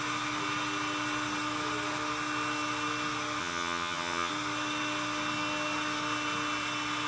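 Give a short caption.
WS-600 window-cleaning robot running, its suction fan giving a steady, unchanging motor whine with an even hiss as the robot creeps across the glass-like board surface.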